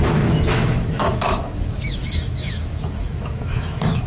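A loud scraping rustle at the start as a monkey scrambles up a brick wall, with smaller scuffs about a second in and a single sharp knock near the end. Small birds chirp in the background throughout.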